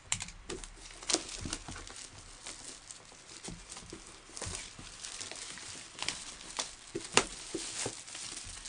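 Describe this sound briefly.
Clear plastic wrapping around a jersey crinkling and tearing as it is handled and opened, in irregular rustles with scattered sharper crackles.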